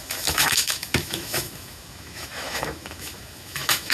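Pages of a picture book being turned by hand: a run of short paper rustles and flicks.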